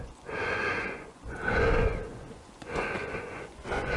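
A person breathing softly close to the microphone: three slow breaths, each about a second long.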